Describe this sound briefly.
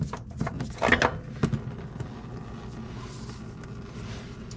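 Hands removing and threading on a metal cartridge transmission oil filter under a compact tractor: scattered metallic clinks, scrapes and clatters in clusters, over a steady low hum.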